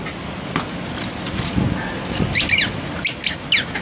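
A small terrier lets out a run of short, high-pitched squeals in the second half, each falling in pitch, while worked up in a tug-of-war game.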